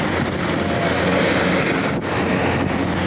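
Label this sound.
helicopter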